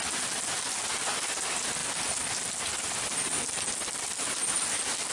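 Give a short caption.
Steady rain falling, an even hiss of water with single drops ticking close by now and then.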